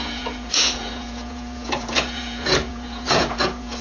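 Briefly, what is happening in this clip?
Handling noise of a Dremel rotary tool being fitted and adjusted in a wooden sharpening jig: scattered light clicks and knocks.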